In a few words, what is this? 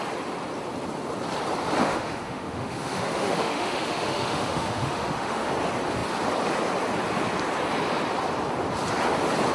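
ocean waves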